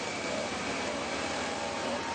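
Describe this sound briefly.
Several backpack motorized mist-blower sprayers, each driven by a small two-stroke engine, running together at speed.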